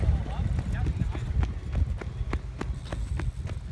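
Low wind rumble on the phone's microphone, with a run of sharp ticks that settles to about three a second in the second half.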